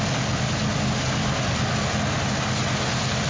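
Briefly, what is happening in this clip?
Claas Lexion 670 combine harvester at work, its engine and threshing machinery running with a steady, loud drone as it picks up windrowed chicory seed crop with a draper pickup.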